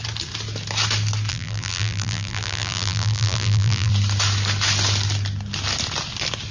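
Plastic drill bags of a diamond-painting kit crinkling as they are handled and set down on the canvas. A low steady hum runs under it from about half a second in until about five and a half seconds in.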